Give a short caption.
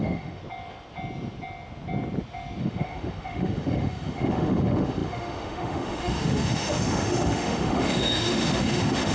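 A Japanese level-crossing warning bell ringing with a rapid, steady ding-ding.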